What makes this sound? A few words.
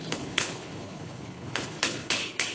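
hammer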